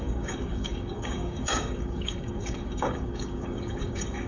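Scattered light clicks and taps of a cooking utensil against a pan as chicken is put on the pasta. The loudest is a sharp click nearly two seconds in, with another about a second later, over a faint steady hum.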